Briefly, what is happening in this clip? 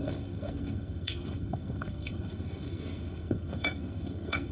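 Wooden spoon clicking and scraping against a glass bowl of yogurt meze and a dish of stuffed peppers: several sharp clicks spread apart.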